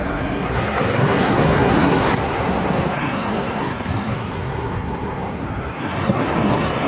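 Steady rushing noise of ocean surf, with wind blowing on the microphone.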